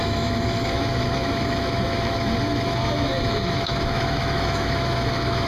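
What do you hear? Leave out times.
Steady, even hum of an electric blower fan keeping an inflatable finish arch up.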